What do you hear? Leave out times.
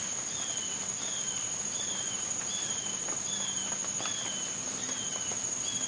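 Swamp insects droning steadily at one high pitch. A few falling whistled bird notes come early.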